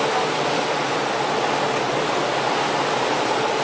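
Steady rushing of water and wind around a boat under way, with a faint steady hum underneath.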